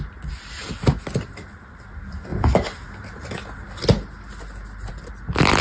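Tarot cards being handled and shuffled by hand: a few soft slides and taps, then a louder burst of shuffling near the end.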